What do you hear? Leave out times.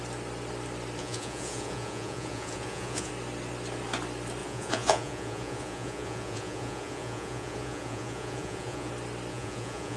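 Small electric fan running with a steady hum.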